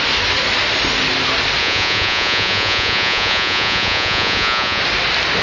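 Heavy rain falling steadily on a courtyard and roofs: a loud, even hiss.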